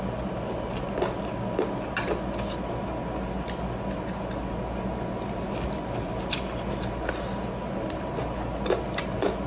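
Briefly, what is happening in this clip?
Eating sounds at a table: scattered light clicks and clinks on a plate as food is picked up by hand, over a steady low hum.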